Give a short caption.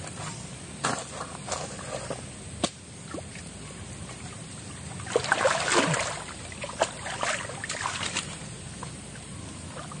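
Muddy stream water sloshing and splashing as hands scoop and pack mud to dam the flow.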